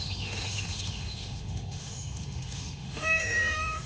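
Domestic cat giving one short, steady-pitched meow near the end, over faint background hiss.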